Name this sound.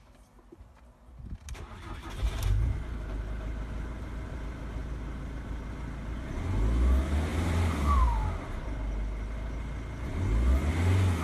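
car engine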